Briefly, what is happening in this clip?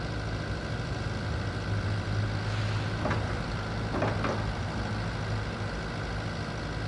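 2019 JCB 85Z-1 midi excavator's diesel engine running steadily while the boom and bucket are worked.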